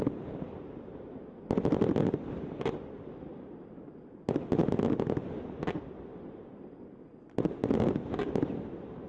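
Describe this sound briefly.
A 100-shot fireworks cake firing in fan-shaped volleys.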